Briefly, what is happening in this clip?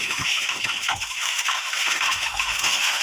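Live freshwater crabs clicking and scratching against a metal basin, with many small clicks throughout, and some splashing as hands move among the crabs in the shallow water.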